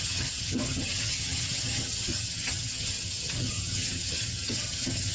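Wooden spatula stirring and mashing a potato and vegetable mixture in a nonstick pan, with short scrapes and taps against the pan about every second over a steady low sizzle of the frying mix.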